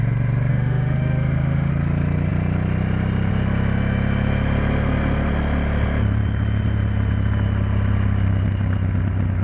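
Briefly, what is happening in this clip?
Honda Varadero XL1000's V-twin engine running under way on a winding road.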